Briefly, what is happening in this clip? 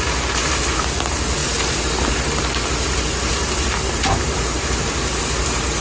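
Steady hissing noise over a low hum, broken by a few faint clicks.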